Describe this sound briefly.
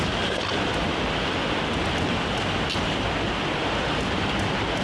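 Steady rushing hiss of flowing river water, with a few light clicks and taps scattered through it.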